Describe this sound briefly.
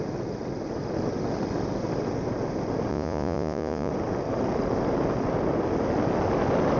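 A motorbike running at speed on a dirt track, heard from the rider's handlebars as a steady rushing noise of wind on the microphone over the engine.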